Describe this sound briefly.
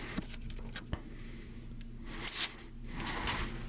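Small medical supplies being handled.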